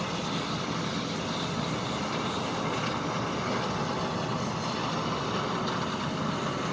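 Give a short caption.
Steady drone of a John Deere X9 1100 combine harvesting corn, with the tractor pulling the grain cart alongside.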